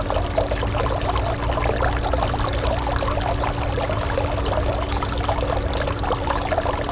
Funkhaus Nalepastr., Berlin - fountain
fountain at Funkhaus Nalepastr.
(SD702 Audio Technica BP4025)